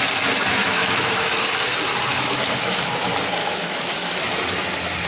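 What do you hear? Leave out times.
N-scale model trains running on the layout's track, making a steady, rapid rattling clatter of small wheels over the rails.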